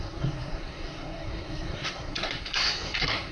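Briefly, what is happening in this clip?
A cat moving about in and over a litter box of pellet litter inside a wire cage: a string of short rattles and clinks of shifting pellets and the cage wire.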